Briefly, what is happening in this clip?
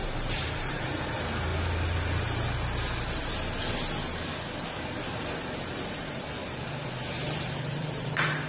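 Blackboard duster rubbing across a chalkboard in repeated wiping strokes, erasing chalk writing.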